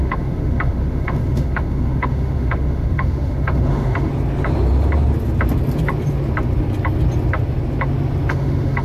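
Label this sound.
turn signal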